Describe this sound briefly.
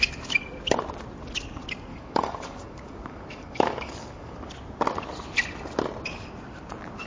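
Tennis ball being hit back and forth in a rally on a hard court.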